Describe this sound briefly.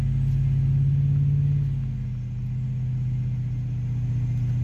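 Supercharged Ram pickup's Hemi V8 rumbling at low speed, heard inside the cab. The engine note swings up briefly a few times as the truck pulls away and changes gear.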